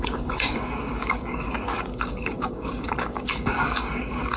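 A person chewing a mouthful of nachos: soft wet mouth sounds with scattered crunchy clicks of tortilla chips, the two sharpest crunches about half a second and three seconds in.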